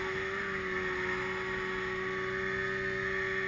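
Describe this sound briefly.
Arctic Cat snowmobile engine running under way.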